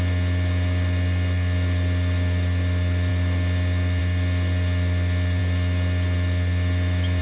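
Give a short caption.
Incubator's electric fan motor running with a steady low hum and a stack of constant tones above it, unchanging throughout.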